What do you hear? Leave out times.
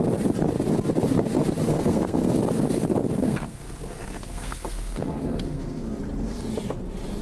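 Wind buffeting the microphone on a boat under way at sea.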